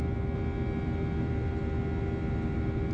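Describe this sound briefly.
Steady engine and airflow noise inside the cabin of a Boeing 737-800 climbing after takeoff, its CFM56-7B turbofans giving several steady droning tones over the rush.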